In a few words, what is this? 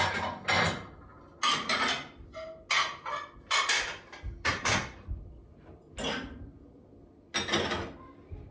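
dishes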